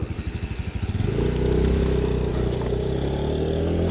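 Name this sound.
motorcycle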